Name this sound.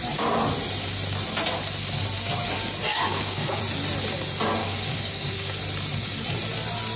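spatula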